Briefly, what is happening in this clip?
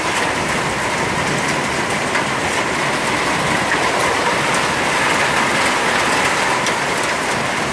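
Rain mixed with hail falling on a concrete patio and pool: a steady hiss dotted with many sharp ticks of hailstones striking.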